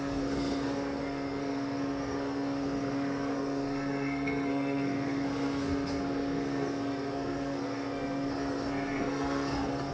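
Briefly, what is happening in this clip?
Steady electrical hum over background hiss.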